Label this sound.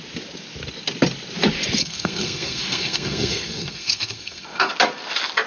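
car engine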